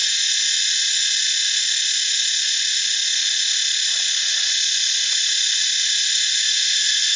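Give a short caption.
Steady chorus of insects: a dense, shrill trill with a fine rapid pulse.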